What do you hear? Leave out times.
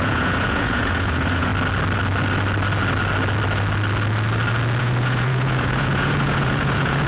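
Honda CB Seven Fifty's air-cooled inline-four engine running under way on the road.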